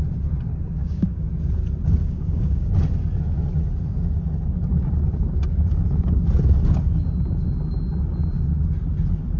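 Steady low rumble of a moving car, with engine and road noise heard from inside.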